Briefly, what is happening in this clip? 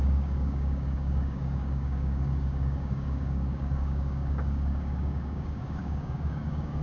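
Steady low rumble of a car's engine and running gear, heard from inside the cabin as it drives slowly along a flooded road.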